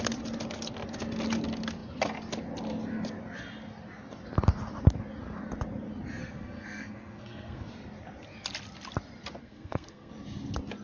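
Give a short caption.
Crows cawing repeatedly, with a few sharp knocks and clicks in between.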